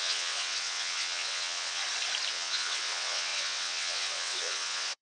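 Water running steadily in a narrow concrete roadside irrigation channel. It cuts off suddenly near the end.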